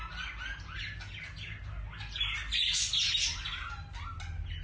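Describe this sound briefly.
Budgerigars chattering in fast runs of chirps and squawks, the courtship chatter of a pair.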